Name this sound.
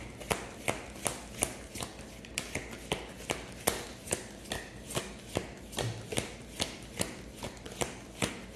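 playing cards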